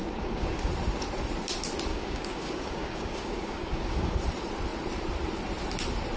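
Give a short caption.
Sheet of paper being folded and creased by hand, with scattered soft crinkles and clicks, over a steady background hum.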